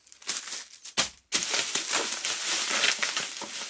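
Plastic bubble-wrap packaging crinkling as it is handled: a few separate crackles in the first second and a half, then continuous crinkling.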